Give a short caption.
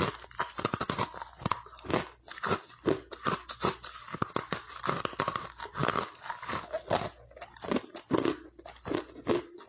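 Hard ice being bitten and chewed, picked up close by clip-on microphones: a rapid, continuous run of sharp crunches and cracks as the ice breaks between the teeth, with a few short pauses.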